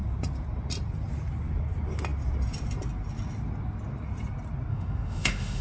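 A few light metallic clicks from a drum brake shoe assembly, with its return springs and adjuster strut, being handled and set down on concrete, over a steady low rumble.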